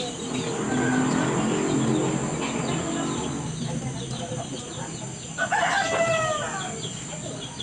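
A rooster crowing, with its clearest crow about five and a half seconds in, over a steady high-pitched whine.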